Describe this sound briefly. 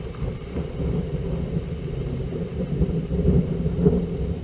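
Thunder from a lightning strike about 1.7 km away.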